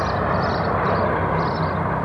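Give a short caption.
Distant diesel locomotives running with a steady low drone under a wash of yard and outdoor noise. High, short chirps come in runs throughout.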